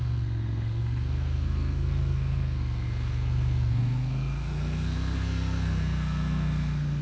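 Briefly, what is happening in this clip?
Polaris ATV's engine revving up and down again and again as the quad is ridden off-road.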